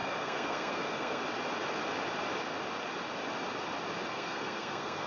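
Whitewater of a river rapid rushing steadily: a dense, even noise of churning, breaking water.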